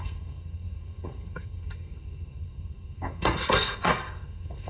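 Ceramic dishes clinking and knocking against each other and the countertop: one knock at the start, then a quick cluster of clatters about three to three and a half seconds in, as a dinner plate is handled and moved.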